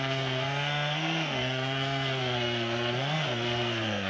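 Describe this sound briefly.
An engine runs steadily.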